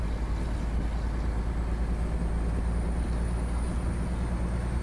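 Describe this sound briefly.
Truck driving on the road, heard from inside the cab.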